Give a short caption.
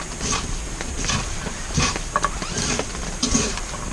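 Hands mixing diced raw fish fillet with chopped onion, salt and black pepper in a pan for khe: soft, irregular small clicks and rustles of the fish pieces being turned over.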